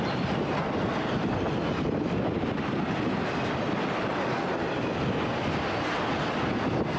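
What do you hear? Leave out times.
A train's cars rolling past, a steady loud rumble of steel wheels on rail with clickety-clack.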